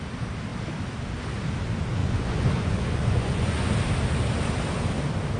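Water surging in a rocky tide pool, heard from under the water: a low rumble with hiss above it, swelling louder for a few seconds in the middle as a wave washes in.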